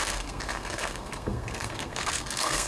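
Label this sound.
card pack wrapper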